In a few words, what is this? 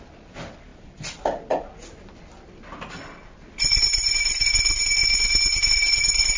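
hand bell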